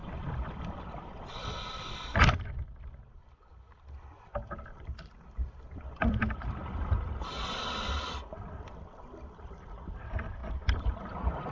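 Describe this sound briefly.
Underwater sound picked up by a diver's camera: a steady low rumble of water.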